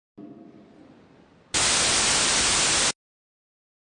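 Dead silence broken by a faint sound, then a loud burst of harsh static lasting about a second and a half that cuts off suddenly: an audio dropout and glitch in the stream's sound feed.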